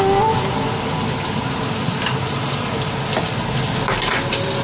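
Glazed pork spareribs sizzling and crackling on aluminium foil in a hot air fryer basket, with a few sharp pops near the end.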